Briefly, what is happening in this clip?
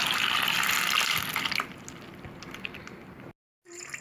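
Tap water running into a metal pot as vegetables are rinsed.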